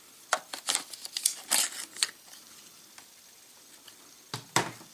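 Hitachi 2.5-inch laptop hard drive in its aluminum sled sliding out of a MacBook's drive bay: a cluster of short scrapes and clicks of metal and plastic handling for about the first two seconds, then a few sharp clicks near the end.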